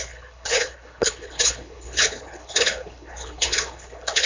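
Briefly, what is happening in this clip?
Kitchen knife paring the rind off a yellow Korean melon (chamoe).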